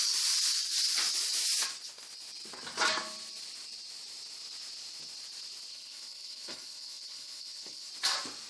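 Steady hiss of compressed air at a pneumatic impact wrench, cutting off about one and a half seconds in. About a second later a single metallic clank with a short ring comes as the steel wheel is pulled off the hub studs, and there is a faint click near the end.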